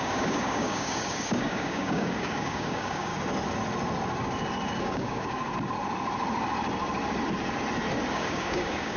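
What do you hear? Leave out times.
Toyama Chiho Railway 14720-series electric train running slowly over the approach tracks and points into the terminal. Its wheels clack over rail joints, and the train grows louder.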